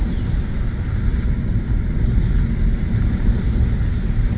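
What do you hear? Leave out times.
Inside the cab of a Ford F-150 pickup rolling along a dirt road: a steady low rumble of tyres and engine.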